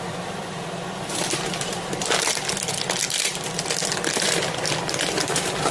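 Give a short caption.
Kitchen utensils knocking and clinking: a metal ladle stirring in a stainless steel cooking pot and a small ceramic dish and ladle handled on a steel counter, in irregular sharp clinks over a steady low hum.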